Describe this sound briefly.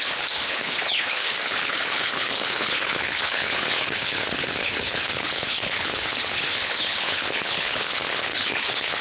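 Heavy rain falling steadily on foliage and a wet dirt path, with many individual drops tapping close by.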